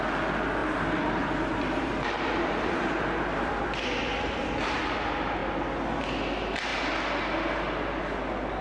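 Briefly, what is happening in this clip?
Hockey skate blades carving and scraping on rink ice, with several sudden scraping strokes and knocks.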